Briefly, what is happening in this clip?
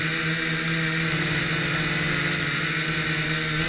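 Blade mQX micro quadcopter's electric motors and propellers whining steadily in flight, heard close up through the camera mounted on the quad. The pitch wavers slightly as the motors work against gusty wind.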